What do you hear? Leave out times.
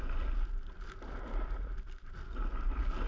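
Rushing wind buffeting the microphone and the scrape of the rider sliding over packed snow while towed behind an SUV on a rope.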